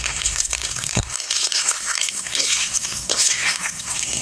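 Diced goat liver sizzling and crackling in hot oil in a black iron kadai, with a sharp knock about a second in and a slotted metal spatula scraping the pan as it is stirred near the end.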